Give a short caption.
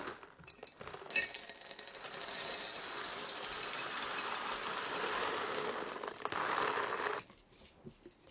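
Whole roasted coffee beans poured from a coffee bag into a glass jar: a bag crinkle.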